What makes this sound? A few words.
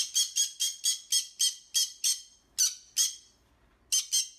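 parrot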